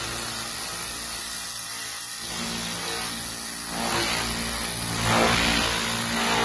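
500 W pulsed laser cleaner ablating yellow paint off a steel sheet: a steady hiss with a low hum underneath.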